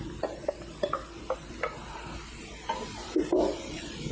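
Diced onion and bell pepper tipped from a glass bowl into a stainless steel pot and stirred with a wooden spoon: a run of light clicks and knocks, a couple a second, with a few louder knocks about three and a half seconds in, over a faint sizzle of turkey and vegetables sautéing.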